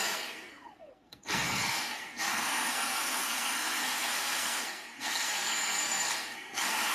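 Dyson DC58 handheld vacuum's motor, run directly off a Milwaukee M18 battery at a little over 20 volts through a push-button switch, switched on and off several times. Each run lasts one to three seconds, with a high whine that rises as the motor spins up and a falling tone as it winds down after release.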